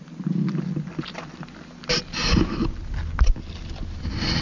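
Footsteps on a gravel trail, with a low rumble buffeting the microphone from about two seconds in.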